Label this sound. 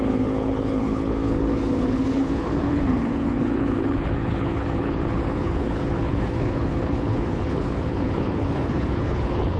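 engine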